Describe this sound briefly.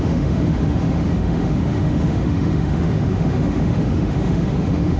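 Helicopter engine and rotor noise heard from inside the cabin.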